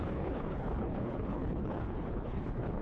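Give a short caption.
Loud, steady wind buffeting on an action camera's microphone as an e-bike rides at speed along a gravel trail.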